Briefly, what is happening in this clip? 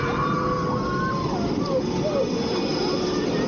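Bolliger & Mabillard floorless roller coaster train rolling slowly along its steel track out of the station toward the lift hill, a steady rumble of wheels on rail.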